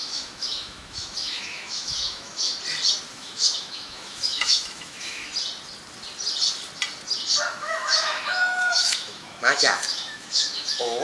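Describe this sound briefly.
Small birds chirping repeatedly in short high calls.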